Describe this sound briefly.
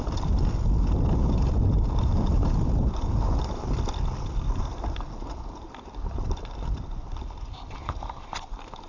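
Mountain bike riding fast down a rocky dirt trail: tyres rumbling and the bike rattling over stones, with wind buffeting the microphone.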